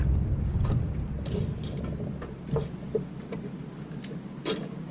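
Low rumble of wind on the microphone, fading after about two seconds, with a few light clicks and ticks from fishing rod and reel gear on the kayak.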